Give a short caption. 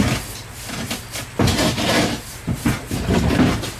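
Empty plastic concrete-paver molds knocking and clattering against each other and the workbench as they are handled and stacked, in a string of irregular knocks.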